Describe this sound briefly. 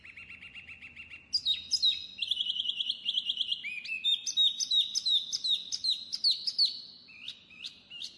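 Caged wambi mini songbird singing: quick strings of sharp repeated chirps in ever-changing phrases, some pitched higher and some lower.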